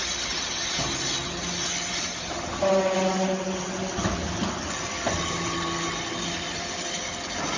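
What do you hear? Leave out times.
A hydraulic metal-chip briquetting press and its chip conveyor running, with metal turnings moving on the conveyor. It makes a steady, hissing, grinding machine noise over a hum.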